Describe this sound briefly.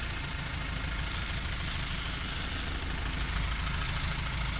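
Fishing boat's engine running steadily at trolling speed, a low rumble under the rush of water along the hull.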